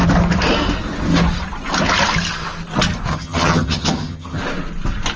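Shallow water splashing and sloshing in irregular surges as people wade and crawl through a flooded tunnel, their feet and bodies churning water over a muddy floor.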